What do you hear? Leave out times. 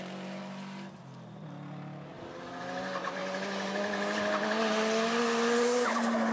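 Rally cars, among them a Subaru Impreza, driven flat out past the camera one after another on a gravel stage. The engines rev up and drop back through gear changes, and the tyres scrabble over loose gravel. There are about three passes.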